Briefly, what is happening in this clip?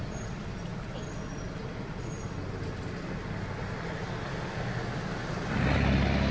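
Semi trucks hauling heavy loads drive past with their diesel engines running, over road noise.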